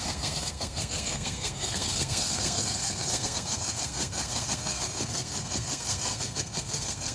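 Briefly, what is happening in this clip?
Strobing fountain firework (an unbranded 'Strobing Pulsar') burning with a steady hiss and a rapid crackle of small strobe pops.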